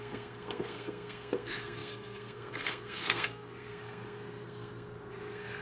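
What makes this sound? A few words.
bedding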